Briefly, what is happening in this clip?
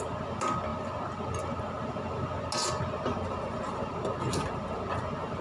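A spoon stirring in a cooking pot, with scattered clinks and knocks against the pot.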